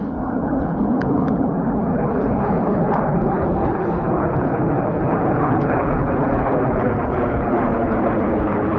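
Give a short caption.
Airbus A380 airliner passing low overhead on landing approach, its four jet engines loud and steady, with a whine that slowly falls in pitch as it goes over.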